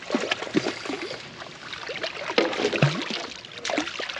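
Water splashing and sloshing around a small fishing boat, with scattered small knocks.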